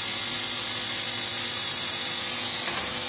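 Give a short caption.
Coil nail making machinery running.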